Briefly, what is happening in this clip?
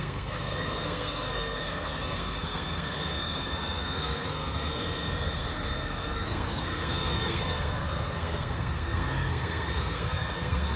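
Makita DHW180 cordless pressure washer running steadily: a constant motor and pump whine with high steady tones over a hiss.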